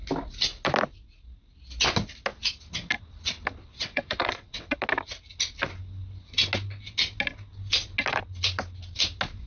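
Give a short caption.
Knife whittling a point onto a green stick.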